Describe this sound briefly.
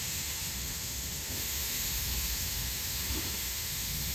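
Skewers of meat and vegetables sizzling on a hot gas grill: a steady hiss, with occasional low rumbles.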